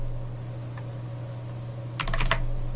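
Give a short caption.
Computer keyboard typing.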